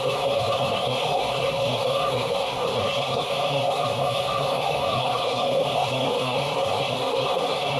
Court-St.-Étienne, Belgique - Gas treatment
This plant is a place where odour is added to the gas. Normally, the gas has no special odour ; to be detected by people in case of emergency, an odour is artificially added. The sound is a very high pressure gas pipe.
Court-St.-Étienne, Belgium